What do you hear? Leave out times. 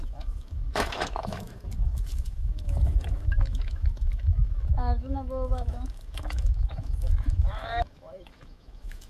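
Stones knocking and scraping as loose rocks are picked up and moved on a rocky slope.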